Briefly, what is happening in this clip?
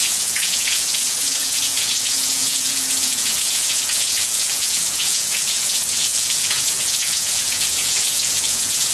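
Steady rain falling on ceramic floor tiles: a dense, even hiss of drops with fine individual ticks.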